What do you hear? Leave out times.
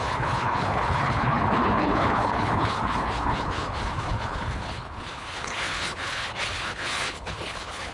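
Detailing brush scrubbing a foam-covered car engine bay: repeated scratchy rubbing strokes of the bristles over the plastic engine cover and parts.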